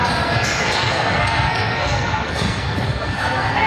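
A basketball bouncing on a hardwood gym court during play, with spectators talking indistinctly in the background.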